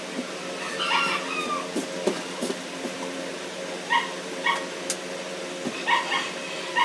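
A small dog whining once, about a second in, then yipping in short high calls, roughly two a second, from about four seconds in. A steady low hum runs underneath.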